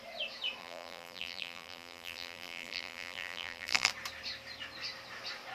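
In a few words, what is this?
chicken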